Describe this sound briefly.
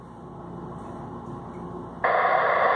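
Two-way radio dispatch channel in the pause between transmissions: faint low background noise.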